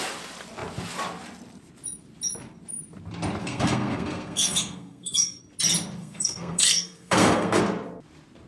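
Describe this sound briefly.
Hand demolition work.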